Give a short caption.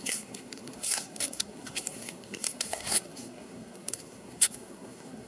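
Vinyl electrical tape being peeled and pulled off a key and fingers.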